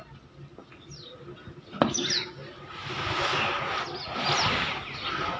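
Small birds chirping in short falling chirps, a few times, over a noisy rustle that swells in the middle and fades near the end.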